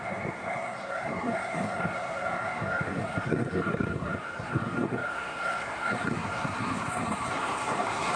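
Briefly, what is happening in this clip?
Taiwan Railways E1000-series push-pull Tze-Chiang express passing, its passenger cars rolling by with wheels clacking over the rail joints.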